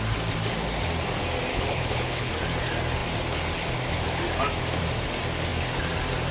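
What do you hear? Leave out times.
Steady hiss and low hum picked up by a camera submerged in a fish tank, with a constant high whine over it.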